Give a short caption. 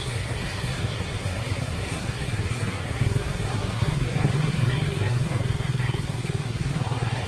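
Street ambience: a steady low rumble of motorbike and other road traffic, with indistinct chatter of people nearby.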